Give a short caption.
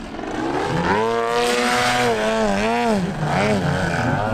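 Large radio-controlled aerobatic model plane's propeller engine.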